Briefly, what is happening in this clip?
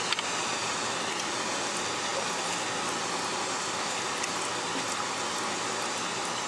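A steady rushing noise from the stovetop cooking, with faint scrapes and ticks of a wooden spoon stirring a pot of thin peanut sauce.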